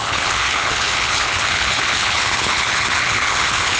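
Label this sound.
frying food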